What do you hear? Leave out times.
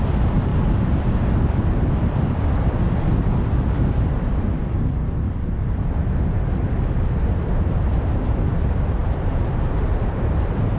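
Steady road and wind noise of a car driving at speed.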